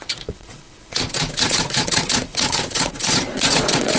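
Typewriter keys clacking: a few scattered strokes, then from about a second in a run of quick, irregular keystrokes, about five a second.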